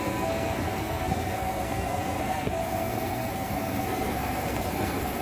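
KRL Commuter Line electric train at the platform, giving a steady hum and rumble from its running equipment with a few faint steady whining tones over it.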